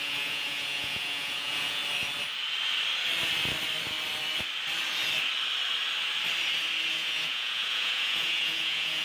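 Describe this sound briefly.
Handheld angle grinder grinding along the steel blade of a bolo machete, a steady high whine with the disc rasping against the metal.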